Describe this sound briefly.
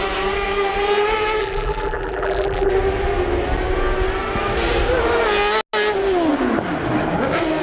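Crosscar buggies racing, their high-revving motorcycle-type engines running hard. The pitch climbs and drops with throttle and gear changes, with more than one car heard at once.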